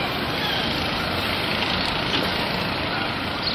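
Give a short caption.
Long Island Rail Road C3 bilevel passenger cars rolling slowly past: a steady rumble of wheels on rail.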